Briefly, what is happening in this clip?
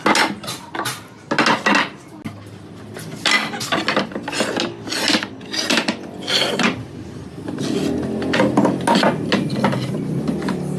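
Wooden pine boards knocking and clattering against each other and on a wooden workbench as they are handled and stacked, many sharp irregular clacks.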